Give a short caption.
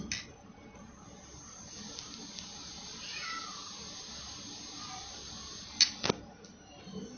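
Artillery Sidewinder X1 3D printer's stepper motors homing the axes.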